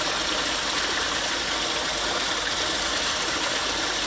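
Steady rushing noise of flowing water.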